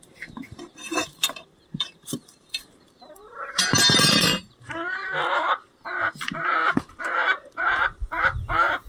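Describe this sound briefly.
Chickens clucking.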